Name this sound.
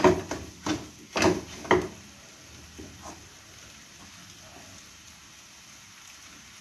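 spatula on pan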